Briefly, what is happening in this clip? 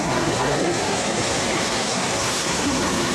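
Hurricane-force wind blowing hard and steadily through an open-sided patio roof of thatch and corrugated metal in the inner core of a hurricane: a loud, unbroken rush with a few faint knocks.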